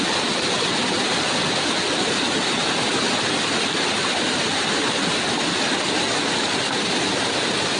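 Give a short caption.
Steady rush of a shallow river running over rocks and small rapids.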